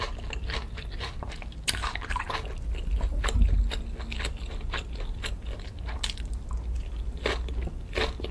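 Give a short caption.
A person chewing and eating close to the microphone: steady mouth clicks and crunches.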